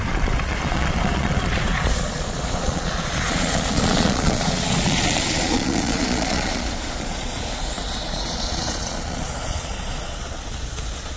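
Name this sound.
sled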